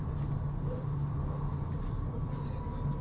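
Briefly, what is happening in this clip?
MAZ-203T70 trolleybus heard from inside the cabin as it pulls away.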